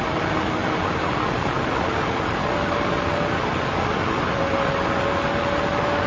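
Steady road and wind noise of a police cruiser travelling at about 122 mph during a pursuit, heard from inside the car, with a faint steady hum under it.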